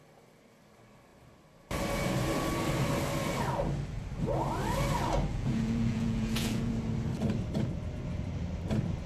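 CNC router's stepper motors and planetary gearboxes driving the axis as the machine jogs the bit to the end of the Y axis: a loud mechanical whine that starts suddenly about one and a half seconds in. Its pitch slides down and up around the middle as the motion slows and speeds up.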